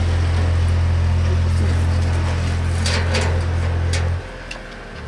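Motor vehicle engine on the road running with a steady low hum, which falls away about four and a half seconds in and comes back quieter near the end. Two sharp clicks a little after three seconds in.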